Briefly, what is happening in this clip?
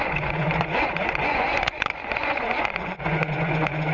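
Onboard sound from an HPI Savage RC truck driving over rough ground: loud, constant rattling and rumbling of the chassis, with a low steady drive note that comes and goes with the throttle.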